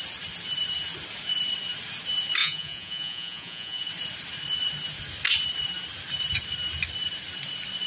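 A chorus of insects chirping steadily at a high pitch, with two sharp clicks, the first about two and a half seconds in and the second about three seconds later, and a few fainter ticks after them.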